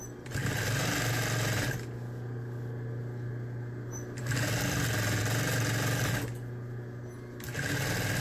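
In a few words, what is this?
sewing machine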